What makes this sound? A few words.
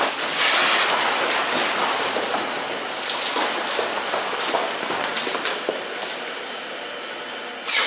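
scuffle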